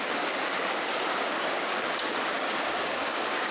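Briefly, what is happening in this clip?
Stream running over rocks: a steady rush of flowing water, with a few faint single clicks over it.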